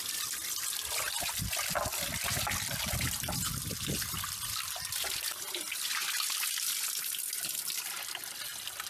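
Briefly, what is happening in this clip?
Tap water running and splashing into a stainless steel pot as raw chicken legs are rinsed and handled in it, with a few knocks of the metal pot.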